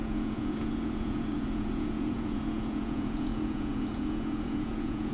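A steady low hum and faint hiss of microphone background noise, with two faint computer-mouse clicks in quick succession a little past halfway.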